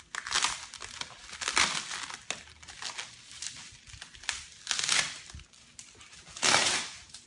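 Bubble wrap crinkling and rustling as it is pulled and bunched off a case, in several loud swishes, the loudest near the end.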